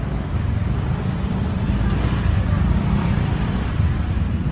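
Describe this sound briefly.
Busy open-air market ambience: a steady low rumble of traffic and bustle with voices in the background.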